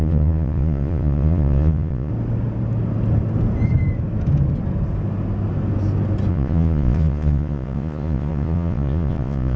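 Steady engine and road hum of a motor vehicle driving slowly, heard from inside it.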